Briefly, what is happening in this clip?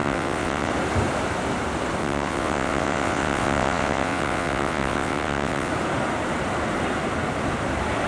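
Steady rush of ocean surf breaking and washing in, with some wind on the microphone.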